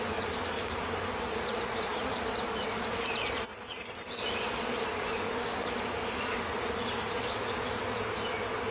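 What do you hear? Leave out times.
Steady hum of a honeybee swarm clustering on a tree.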